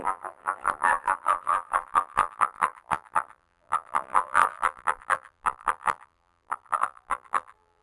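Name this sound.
chicken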